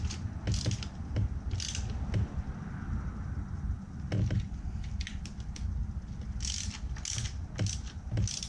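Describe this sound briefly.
Hand ratchet clicking in short runs as the intake manifold bolts are run down snug, ahead of final torquing with a torque wrench.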